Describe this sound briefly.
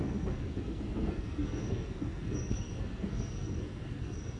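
Green heritage-railway passenger coaches rolling past close by: a steady low rumble of wheels on the track.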